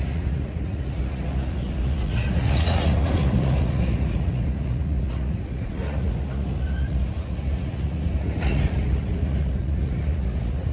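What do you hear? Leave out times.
Grain train's covered hopper cars rolling past on the rails: a steady low rumble of steel wheels on track, broken by a few louder clanks, and faint brief wheel squeals.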